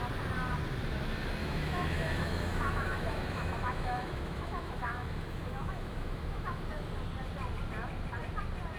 中平黃昏市場, Taoyuan Dist. - dusk market
Walking in the traditional dusk market, Traffic sound
Taoyuan District, Taoyuan City, Taiwan, 15 July 2017